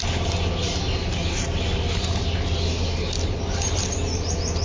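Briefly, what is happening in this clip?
Birds chirping: many short high tweets throughout.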